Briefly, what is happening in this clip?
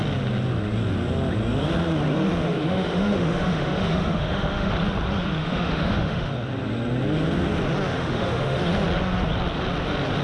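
A drone's electric motors and propellers whining, close up, as heard from a camera mounted on the drone.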